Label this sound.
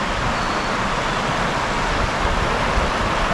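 creek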